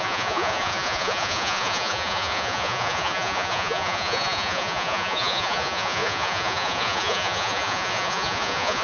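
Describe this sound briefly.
Shallow mountain stream rushing and splashing over and between boulders in small cascades, a steady, unbroken rush of water.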